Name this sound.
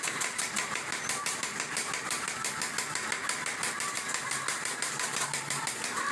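power hammer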